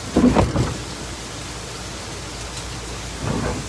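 A canoe hull knocking and scraping on rocks as it is set down, one loud knock about half a second in and a fainter bump later. Steady rushing water runs underneath.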